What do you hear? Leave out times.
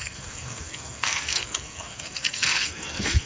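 Insects buzzing in a steady high whine.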